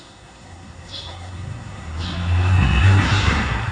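A road vehicle passing by: a low rumble that swells, is loudest about three seconds in, then fades. A bird chirps repeatedly, a short high note about once a second.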